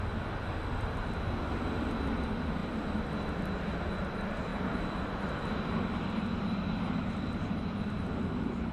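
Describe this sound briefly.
Boeing 747-400's four turbofan engines at takeoff power.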